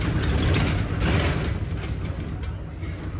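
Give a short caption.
Interior noise of a moving bus: a steady low engine and road rumble with irregular knocks from the bodywork and fittings.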